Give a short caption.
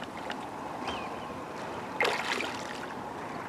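Harbour water lapping and sloshing in small, irregular splashes.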